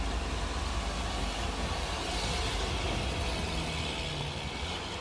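Shatun Prime amphibious ATV's engine running steadily under load as the machine climbs a steep bank out of the water.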